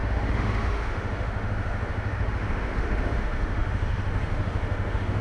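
Single-cylinder four-stroke engine of a Honda CRF250L dual-sport motorcycle running steadily at low revs as the bike rolls slowly.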